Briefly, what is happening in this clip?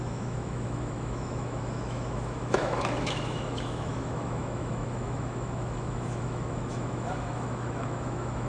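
Steady background hum of an open tennis court.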